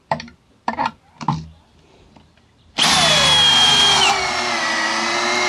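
Two Makita cordless driver drills, an 18V DDF484Z and a 12V DF333DZ, in second gear, start together about two and a half seconds in, their motors whining and dropping in pitch as they drive screws into wood. The 18V drill finishes about a second later and cuts off, while the 12V runs on steadily under load. A few short clicks come before the drills start.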